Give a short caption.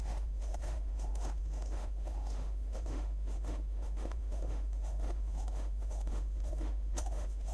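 Powdery freezer frost being bitten and chewed, with many quick crunches, over a steady low hum.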